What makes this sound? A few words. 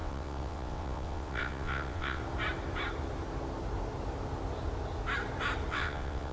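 bird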